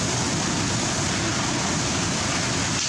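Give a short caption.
Super Cyclone Amphan's wind and very heavy rain: a dense, steady rush of wind-driven rain.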